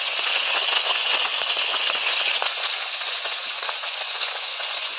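Whole bata fish frying in hot oil in a wok: a steady sizzle with frequent small crackles of spattering oil, easing a little about halfway through.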